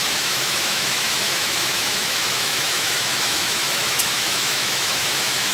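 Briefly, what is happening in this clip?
Heavy rain drumming steadily on a corrugated zinc (seng) roof, an even, constant hiss. A few faint clicks stand out now and then.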